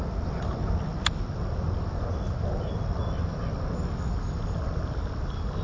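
Steady low rumble of outdoor noise on the microphone of a camera mounted on a drifting kayak, with one sharp click about a second in.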